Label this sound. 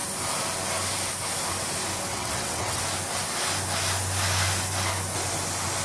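spray gun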